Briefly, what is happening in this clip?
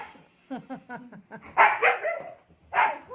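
Siberian husky vocalizing in excitement.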